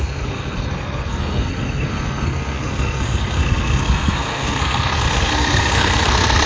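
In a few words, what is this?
tractor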